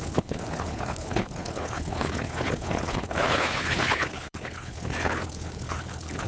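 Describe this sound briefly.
Small single-engine propeller plane's piston engine running at low power while the aircraft rolls along the runway and taxis, heard from a camera on the tail.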